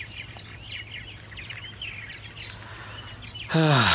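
A steady high insect buzz with faint scattered chirps on a quiet pond bank. About three and a half seconds in, a man gives a short voiced grunt that falls in pitch.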